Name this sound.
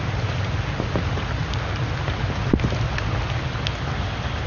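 rain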